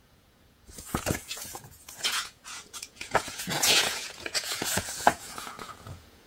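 Paper rustling and crinkling with small sharp crackles as a printed booklet is opened and its pages flipped by hand. It starts about a second in and dies away near the end.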